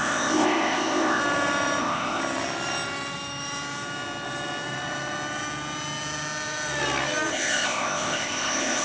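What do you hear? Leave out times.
Align T-Rex 600 Nitro RC helicopter in aerobatic flight, its two-stroke nitro glow engine and rotor running at high revs.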